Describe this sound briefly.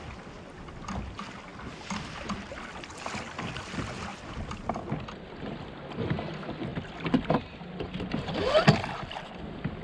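Sea water lapping against a fishing kayak's hull, with a steady low hum underneath and scattered small knocks.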